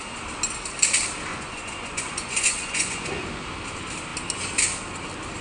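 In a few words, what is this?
steel bars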